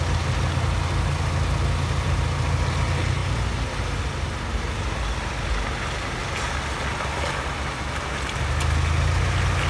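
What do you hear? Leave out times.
Off-road SUV and pickup engines at low speed: a close engine runs and revs up with rising pitch.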